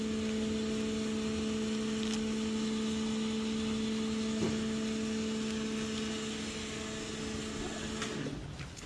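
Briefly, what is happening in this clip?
A steady motor hum with a low rumble underneath.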